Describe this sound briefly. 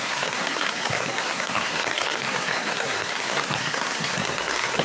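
Steady rain falling: a dense, even hiss with many small ticks throughout.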